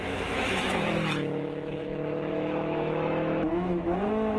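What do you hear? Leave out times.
Rally car engines at high revs, accelerating hard past trackside and running through the gears, the pitch climbing and dropping again and again. The sound shifts abruptly several times as one car gives way to the next.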